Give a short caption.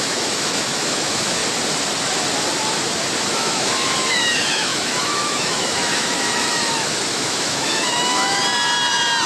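Whitewater rapid rushing steadily over rocks.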